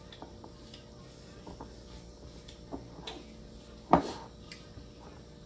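Eating sounds at a table: small clicks and taps of fingers working food in ceramic bowls, with one louder knock about four seconds in.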